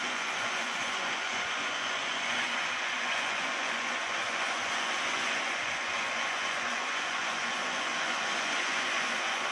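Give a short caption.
Electric-motor-driven horizontal band sawmill sawing lengthwise through a log, the band blade cutting the wood with a steady, unbroken noise.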